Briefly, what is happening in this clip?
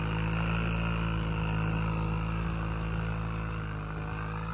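Kawasaki Brute Force ATV engine running close by with an even, pulsing beat.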